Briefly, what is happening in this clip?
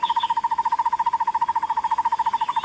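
Takur bukit barbet calling.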